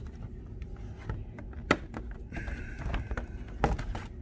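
Stiff clear plastic blister packaging being pried open and handled: scattered sharp clicks and crackles, the loudest a little before halfway, with a short scraping rasp just after halfway.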